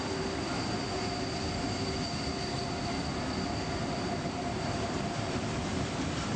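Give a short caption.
KTT double-deck intercity train, pushed by an RE460 electric locomotive, running through the station close alongside the platform: a steady loud rumble of wheels on rails and passing coaches.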